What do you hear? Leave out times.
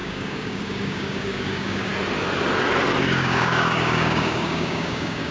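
Two motor vehicles passing on a road, each swelling up and fading away.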